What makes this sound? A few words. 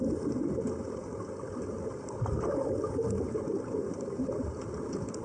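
underwater bubbles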